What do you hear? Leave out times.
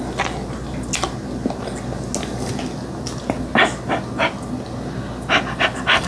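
Close-miked eating: a metal fork clinking and scraping against a glass bowl while twirling noodles, with small mouth and chewing clicks.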